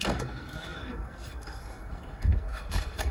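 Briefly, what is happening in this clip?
Irregular sharp plastic clicks and light knocks from hands working the steering column and the under-dash wiring connectors of a Mercedes-Benz W210 while its turn signal switch is removed.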